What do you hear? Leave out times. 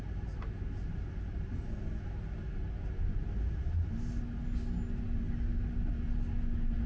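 Low rumble of a London double-decker bus's engine and road noise heard from inside the bus as it rides.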